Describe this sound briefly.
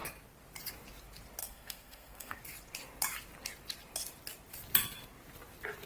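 Metal spoon scraping and clinking against a stainless steel bowl as crumbled tofu and chopped celery leaves are stirred together into a filling, with a few louder knocks of the spoon on the bowl.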